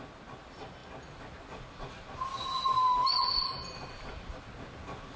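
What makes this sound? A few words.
steam whistle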